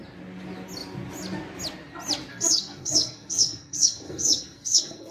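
Baby chick peeping loudly and over and over in the hand, a run of high, downward-sliding peeps about three a second that grows louder after the first couple of seconds: distress calls at being held and handled.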